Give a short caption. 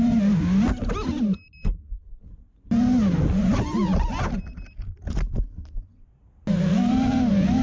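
Brushless motors of an FPV racing quadcopter whining, their pitch swinging rapidly up and down with the throttle.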